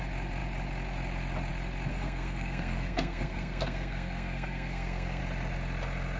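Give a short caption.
JCB 3DX backhoe loader's diesel engine running steadily at an even pitch while the backhoe arm works, with a few short knocks.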